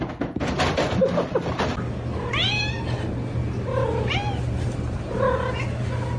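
Knocks and handling noise for about two seconds, then a domestic cat meows three times, about a second and a half apart, each call bending up and down in pitch.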